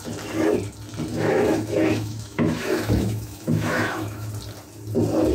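A spatula stirring thick, sticky mango pickle in a non-stick frying pan, making repeated wet squelching and scraping strokes about once a second.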